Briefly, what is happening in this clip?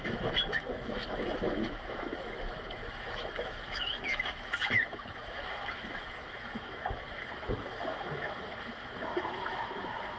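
Underwater pool noise heard through a camera on the pool floor: churning water, bubbles and scattered knocks while underwater rugby players struggle at the basket.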